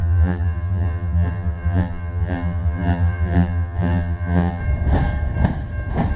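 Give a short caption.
CN diesel freight locomotives rumble past at close range, their engines loud and low.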